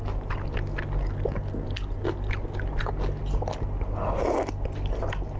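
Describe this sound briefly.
Close-miked eating of slippery cold noodles with shredded cucumber and carrot.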